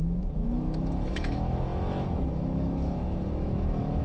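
A 2019 Dodge Charger Pursuit's 5.7-litre Hemi V8 with the rear mufflers deleted, pulling under throttle, heard from inside the cabin with the windows up. The exhaust note rises in pitch over the first half second, then holds fairly steady. There is a brief click about one and a half seconds in.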